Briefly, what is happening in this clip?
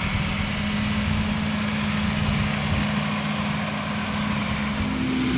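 New Holland T8.360's FPT Cursor 9 six-cylinder diesel (8.7 litres) working under load while the tractor pulls a three-furrow reversible plough. The engine note dips and recovers several times.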